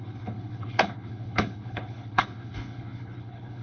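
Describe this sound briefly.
A steady low mechanical hum.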